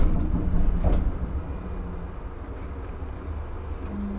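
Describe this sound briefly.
Hiroshima Electric Railway streetcar running, heard from on board: a steady low rumble of motors and wheels on the track.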